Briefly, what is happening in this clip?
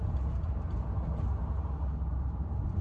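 Loud, steady low rumble of wind buffeting the microphone, mixed with road noise, while riding in the back of a moving car.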